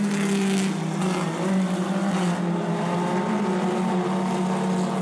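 Several mini stock race cars' four-cylinder engines running hard at racing speed, their overlapping steady notes shifting a little as the cars pass through the turn.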